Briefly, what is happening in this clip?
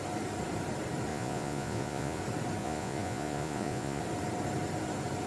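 Steady drone of running air-handling machinery in a fan room: a low rumble with a few constant humming tones over it, unchanging throughout.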